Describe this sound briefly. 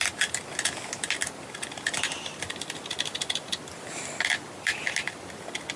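Small screwdriver driving the body-shell screws into a Hornby Class 56 model locomotive: faint, irregular clicks and ticks of the blade in the screw heads and against the plastic, some in quick clusters.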